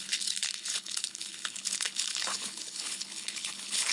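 Plastic bubble wrap crinkling as it is handled and unwrapped, in quick irregular crackles.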